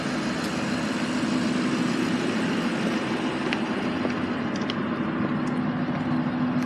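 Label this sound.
car engine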